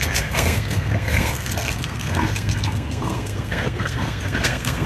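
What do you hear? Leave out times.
Dogs moving about on loose gravel, stones crunching and clicking under their paws.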